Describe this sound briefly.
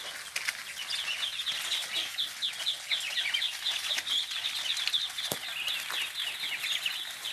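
A flock of young Muscovy ducks peeping continuously, many short high calls overlapping.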